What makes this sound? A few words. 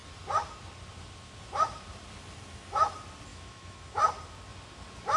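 dog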